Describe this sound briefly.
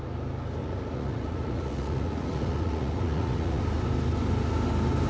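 Diesel locomotive-hauled train approaching, its engine drone and rail noise growing steadily louder.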